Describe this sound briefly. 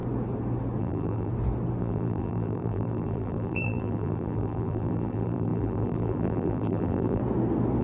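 Modern Forms Zephyr three-bladed ceiling fan running at a steady speed: an even airy whoosh of the blades with a low hum underneath.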